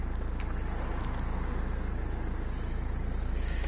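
A Rover 75 CDTi's four-cylinder turbodiesel idling, heard inside the cabin as a steady low hum, with one faint click about half a second in.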